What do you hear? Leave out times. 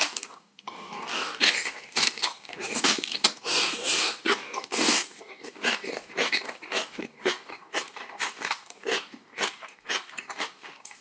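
Close-miked eating sounds: a person chewing and crunching spicy kimchi with mouthfuls of jajangmyeon noodles, in a dense run of wet smacks and crunches.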